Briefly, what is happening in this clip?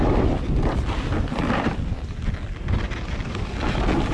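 Wind rushing over the camera's microphone while riding down a snowy piste, with the scrape of edges carving through the snow swelling up several times.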